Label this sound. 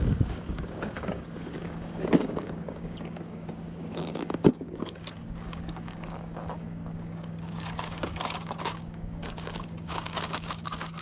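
tackle box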